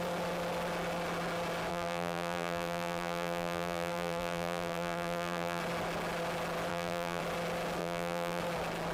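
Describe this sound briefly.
Motorcycle engine running at a steady cruising speed.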